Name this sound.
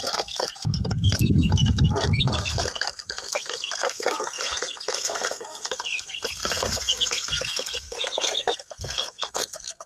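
chick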